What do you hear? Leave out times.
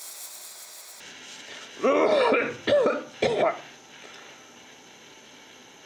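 Small gas torch flame hissing steadily as it heats a solder joint fluxed with phosphoric acid.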